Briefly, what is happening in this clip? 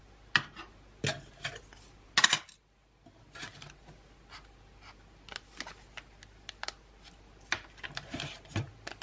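Handling noise of a camping cook set being unpacked: metal cups and parts knocking and clinking on a wooden table among irregular sharp clicks, with short bursts of rustling from the mesh stuff sack.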